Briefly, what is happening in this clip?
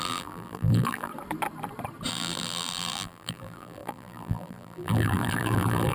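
Scuba diver breathing through a regulator, heard underwater.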